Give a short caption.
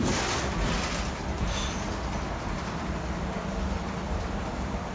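Ride inside a 2019 New Flyer XD60 articulated diesel bus on the move: steady engine and road rumble.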